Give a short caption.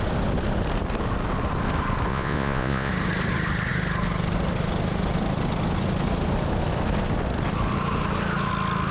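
Onboard sound of an 18 hp super kart engine running continuously at racing speed, with a steady rush of noise over the microphone.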